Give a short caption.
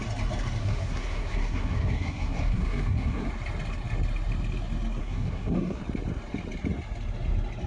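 1966 Chevrolet pickup truck's engine running steadily at low revs as the truck drives slowly away.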